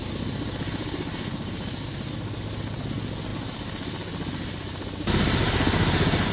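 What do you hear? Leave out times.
Sikorsky-Boeing SB-1 Defiant coaxial-rotor helicopter in flight: steady rotor and engine noise with a rapid low beat and a thin high whine.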